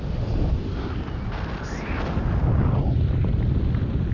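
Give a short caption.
Wind rushing over the camera microphone during a tandem paraglider flight.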